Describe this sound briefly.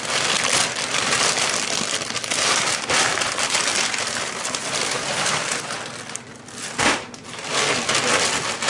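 Plastic mailer bag crinkling and rustling continuously as hands open it and pull out a pack sealed in a clear plastic bag.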